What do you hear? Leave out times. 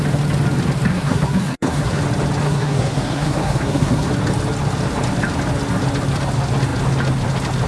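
Steam traction engine driving a threshing machine by a flat belt.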